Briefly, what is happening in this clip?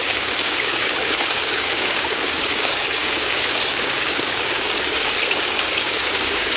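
Steady rushing of running water, like a stream, with an even level throughout and no breaks.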